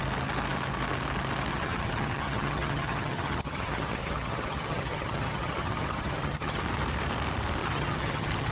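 Steady heavy rain hiss with a vehicle engine idling underneath.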